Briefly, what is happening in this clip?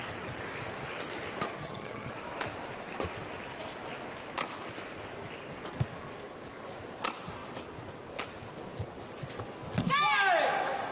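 Badminton rally.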